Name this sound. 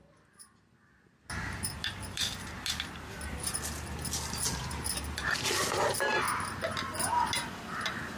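stirring spices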